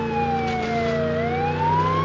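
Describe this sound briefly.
A wailing siren.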